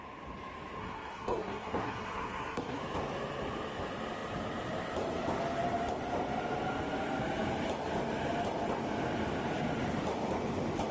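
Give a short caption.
E657-series electric express train pulling out and gathering speed.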